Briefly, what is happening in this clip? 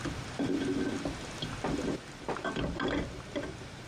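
The upper half of a planer's gearbox casting is lowered and wiggled down onto the lower half, its bearings catching before they seat. It makes a string of short metal knocks and scrapes.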